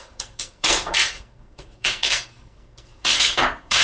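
Handling noises at a workbench: a series of short, sharp scraping and rustling bursts about once a second as objects are moved and set down.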